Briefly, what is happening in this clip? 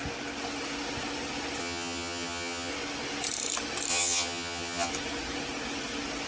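Pentax P30t 35 mm film SLR body, no lens fitted, being dry-fired: several single sharp clacks of the mirror and shutter releasing, and between them short runs of quick clicks from the film advance lever being wound.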